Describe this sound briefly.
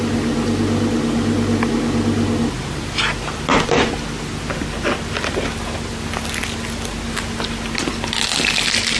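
Eating a ham-filled croissant sandwich: crisp, crackly crunches of flaky pastry being bitten and chewed, in a couple of clusters.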